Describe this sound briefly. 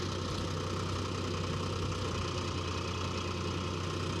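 Tractor diesel engines running, the nearest an Eicher 551 mired in deep mud.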